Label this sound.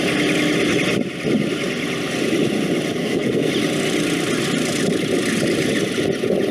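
aircraft engine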